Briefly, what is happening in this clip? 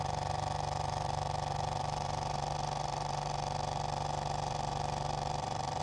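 Film projector running: a steady mechanical whir with a fine, even flutter and a low hum underneath.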